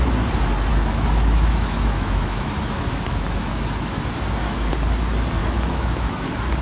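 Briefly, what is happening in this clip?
Road traffic on a rain-soaked city street, over a steady hiss of rain and tyres on wet road.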